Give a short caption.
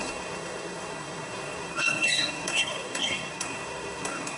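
Steady hum of an idle desktop CNC router.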